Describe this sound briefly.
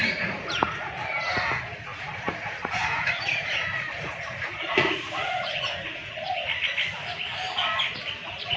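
A chorus of birds chirping and calling, many short chirps overlapping without a break.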